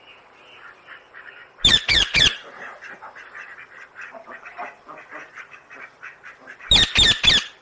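Green parakeets squawking. Two loud, harsh bursts of three screeches each come about five seconds apart, over steady softer chattering calls.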